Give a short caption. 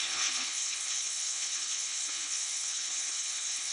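Cordless electric ratchet running, backing a fuel-rail bolt out of a Detroit DD-series diesel engine.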